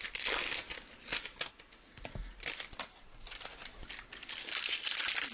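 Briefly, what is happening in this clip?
Trading-card pack wrappers crinkling and tearing as football card packs are ripped open one after another, in bursts with quieter gaps between them.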